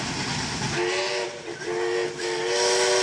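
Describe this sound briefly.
Steam locomotive passing with a passenger train, a steady rush and hiss of steam and train noise throughout.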